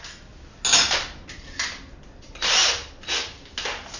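Cordless drill motor spun in several short bursts with a hand on the chuck, tightening an 8mm masonry bit into the keyless chuck.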